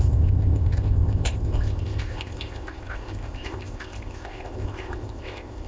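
Wire whisk stirring tempered egg yolks into hot chicken broth in a skillet: faint liquid sloshing with light clicks of the wires against the pan. A low hum fades out about one and a half seconds in.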